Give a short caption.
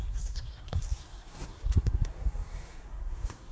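Small birds chirping on and off in short high calls over gusts of low rumbling noise, with a couple of sharp clicks.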